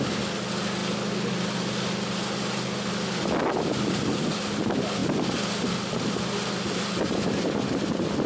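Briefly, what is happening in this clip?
Steady low drone of the cacilheiro ferry Seixalense's diesel engines under way.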